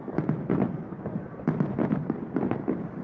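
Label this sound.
fireworks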